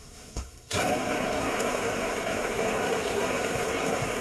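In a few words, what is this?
welder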